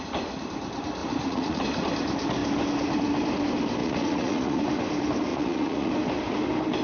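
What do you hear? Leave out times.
JNR 113 series electric train passing close by. Its motor whine rises slowly in pitch as it gathers speed, over a steady rumble and the clack of wheels over rail joints.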